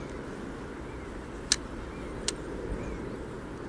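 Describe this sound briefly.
Steady low outdoor rumble.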